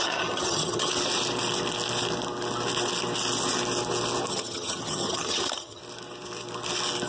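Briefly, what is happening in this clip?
Plastic bag crinkling and rustling as hands handle it, with many small clicks and taps of packaging.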